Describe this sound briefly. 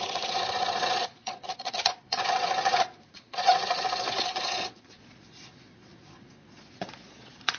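Hand abrasive work on the steel shaft of an electric motor armature held in a vise.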